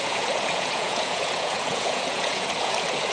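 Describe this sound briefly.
Shallow winter stream running over and around rocks: a steady, unbroken rush and babble of flowing water.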